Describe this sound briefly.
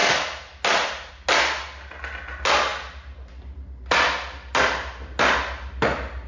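Hammer blows on a wooden pallet as the boards are knocked loose from the runners.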